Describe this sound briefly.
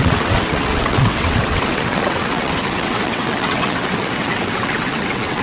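Shallow stream water running and splashing around a man wading through it.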